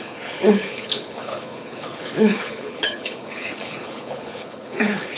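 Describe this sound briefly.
Close-up eating sounds: a spoon clinking and scraping in a bowl of mashed potatoes, and chewing of fried chicken, with a few short hums from the eaters.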